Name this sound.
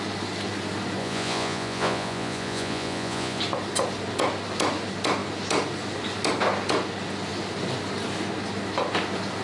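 cleaver chopping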